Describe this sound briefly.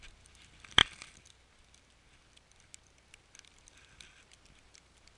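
Footsteps crunching through fresh snow, heard as a steady scatter of small crunches and ticks.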